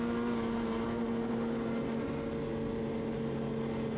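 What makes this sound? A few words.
snowmobile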